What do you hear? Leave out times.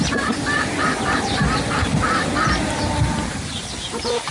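Tringjyrshe chickens feeding in a flock.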